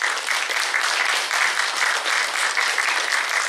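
Audience applauding with a steady round of clapping.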